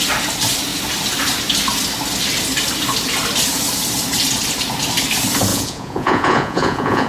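Kitchen faucet running into a sink as hands are washed, a steady splashing that stops about six seconds in, followed by a few short handling sounds.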